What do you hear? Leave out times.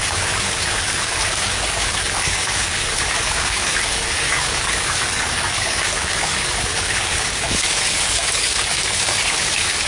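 Steady rain falling on a Chinese elm, a totem pole cactus and mulched ground: an even hiss made of many small drop ticks.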